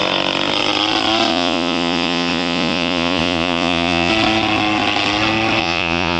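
Gasoline engine of a radio-controlled Pilatus model airplane running steadily in flight. Its note dips in pitch about one and a half seconds in, then slowly rises again as the plane flies past.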